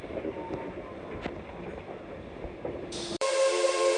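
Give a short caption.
Steam locomotive whistle sounding a chord of several notes at once over the rumble of the moving train.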